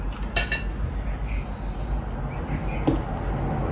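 A metal fork clinking on a ceramic plate while fish is picked apart: two quick clinks about half a second in and another about three seconds in.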